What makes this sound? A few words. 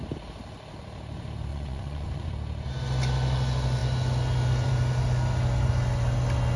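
tractor engine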